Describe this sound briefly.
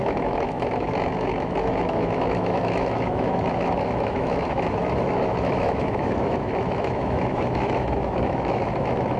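FV432 armoured personnel carrier driving, its engine and tracks running steadily, with the engine note drifting slightly up and down.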